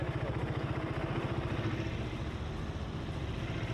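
Engine of a new Zamco motorcycle idling, an even, rapid pulsing beat that eases a little about two seconds in and then picks up again.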